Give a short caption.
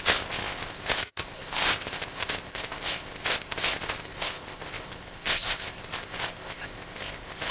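Hurricane rain and wind noise on an outdoor security camera's microphone, heard as dense, irregular crackling and ticking.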